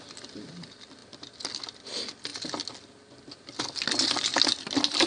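Irregular light clicks and rustling, like handling noise from a recording phone covered or carried against fabric, quieter around the middle and growing louder and busier near the end.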